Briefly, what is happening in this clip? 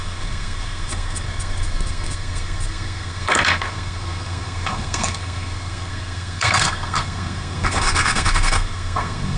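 Pencil scratching on drawing paper in short strokes.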